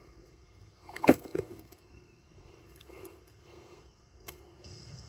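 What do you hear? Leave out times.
Bags and gear being handled on dry ground: rustling with a few sharp clacks and clinks.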